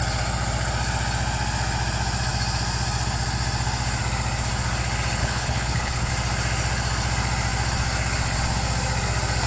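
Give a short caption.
Mahindra Jivo 245 4WD compact tractor's two-cylinder diesel engine running steadily while driving a Maschio rotavator that tills the soil.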